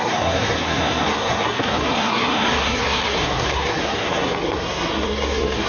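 Narrow-gauge steam locomotive 99 782 and its train passing at close range: a steady, loud mix of working steam exhaust, running gear and carriage wheels rolling over the rails.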